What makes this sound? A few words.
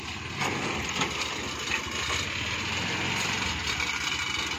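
truck engine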